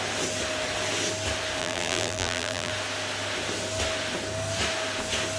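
Canister vacuum cleaner running steadily, its motor giving a constant high whine over the rush of suction, with several brief louder surges.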